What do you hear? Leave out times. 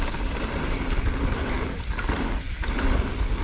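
Mountain bike riding fast down a dirt trail: steady wind rush on the microphone over the rumble of tyres on dirt and the rattle of the bike.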